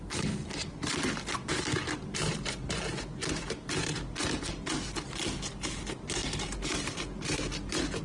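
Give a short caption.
Hands pressing and squeezing crunchy slime packed with foam beads.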